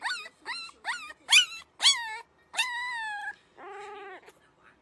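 Husky-type puppy howling: about six short high cries in quick succession, each falling in pitch, then one longer drawn-out cry and a lower wavering note.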